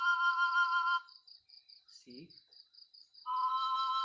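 Bamboo harmonic pan flute, two pipes blown together to sound a held two-note F chord that stops about a second in, then a two-note C chord held from about three and a half seconds. Crickets chirp steadily underneath at about three pulses a second.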